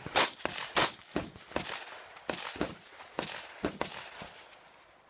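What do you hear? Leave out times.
Rapid semi-automatic rifle fire in quick strings of shots, with short pauses between the strings.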